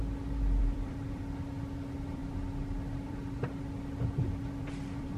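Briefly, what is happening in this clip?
Steady low hum inside a Tesla Model 3 cabin as the car creeps forward at well under one mile an hour, with faint low rumbles and a few light ticks.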